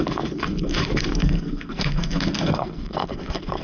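Plastic pry card crackling and scraping as it is worked under a glued 2015 MacBook Pro Retina battery cell, parting the softened adhesive: a dense run of small clicks and crackles.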